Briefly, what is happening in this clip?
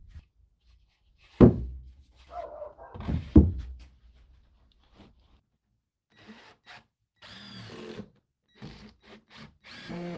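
Wooden knocks as a pine board is set down and shifted on the CNC router's MDF bed.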